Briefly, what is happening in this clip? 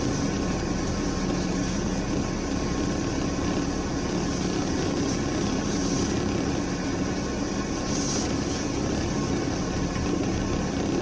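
A van's engine and cab noise at low speed, heard from inside the cab as a steady low drone.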